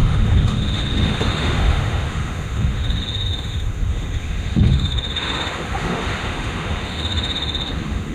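An insect trilling at a high pitch in short bouts of about a second, four times, over a low rumble of wind on the microphone. A single thump about four and a half seconds in.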